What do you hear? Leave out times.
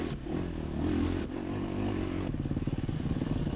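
Dirt bike engine under way on a trail, heard from the rider's own bike, its pitch rising and falling as the throttle opens and closes.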